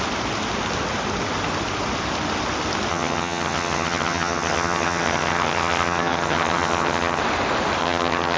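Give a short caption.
Lake water fountains and aerator jets splashing: a steady, even rush of falling water.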